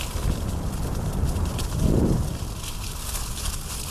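Electric scooter riding over a bumpy, leaf-covered dirt trail: a loud, steady low rumble of wind on a helmet-mounted microphone and tyres over rough ground, with scattered knocks and a louder surge about two seconds in.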